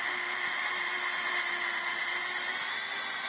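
Lego L motor driving a plastic Technic gear train in a continuously variable transmission model, running with a steady high whine. A click comes near the end, after which it runs a little quieter.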